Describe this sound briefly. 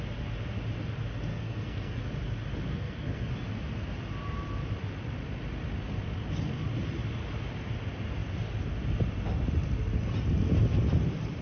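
BNSF double-stack intermodal freight train rolling past, a steady loud rumble of wheels on rail with a few faint clicks.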